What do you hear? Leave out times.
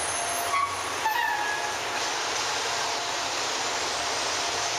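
Steady, loud roar of idling diesel fire engines and street traffic.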